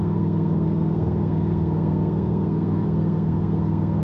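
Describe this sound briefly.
Tow boat's engine running steadily at speed.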